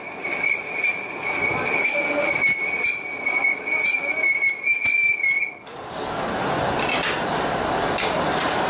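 Lathe cutting tool squealing against a spinning steel disc harrow blade: a steady high squeal with scattered clicks that cuts off suddenly about five and a half seconds in. The lathe then runs on with an even machine noise and a few sharp metal clinks near the end.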